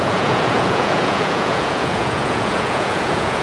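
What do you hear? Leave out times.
A steady, even roar of rushing water as a flood surge pours through a canyon.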